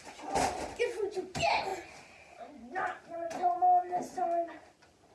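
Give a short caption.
Boys' voices calling out and groaning without clear words.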